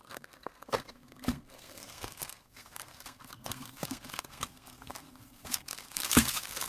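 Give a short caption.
Ice cream bar wrappers and their cardboard box being handled, crinkling and rustling in irregular bursts, with a wrapper torn open and peeled off a bar.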